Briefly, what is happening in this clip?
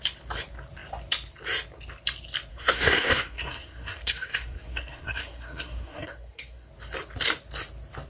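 Someone eating Chapagetti black-bean-sauce instant noodles: slurping the noodles and chewing, in short irregular bursts.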